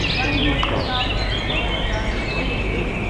Maribor, Mariborski Otok - swimming bath
the bath is still closed at end of may, which means it's open for promenades. no water in the bassins, which adds a slight reverb to the whole place, at whitsunday afternoon.
(SD702, AT BP4025)